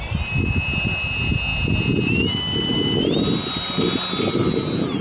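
Small electric motor and propeller of a 220-gram foam model Bellanca Decathlon running on the ground: a whine that rises as the throttle opens, steps up in pitch twice, then drops a little near the end, over a gusty low rush.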